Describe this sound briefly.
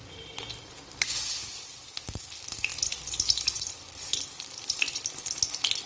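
Hot oil in a kadai sizzling and crackling as eggplant slices coated in lentil paste are laid in to shallow-fry.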